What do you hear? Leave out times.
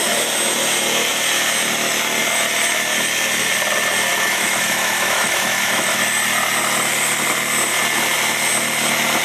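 Cordless reciprocating saw running steadily as its blade cuts through the bed of a pool table, a loud continuous buzz with a high whine over it.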